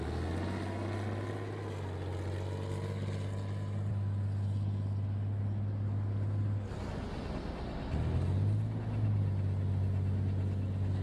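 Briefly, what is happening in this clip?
Heavy diesel engine of a KZKT-7428 tractor truck running under load as it pulls a loaded lowboy trailer past and away.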